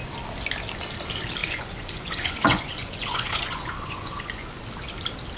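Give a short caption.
Brine poured from a saucepan onto fish in a stainless-steel bowl: splashing and trickling.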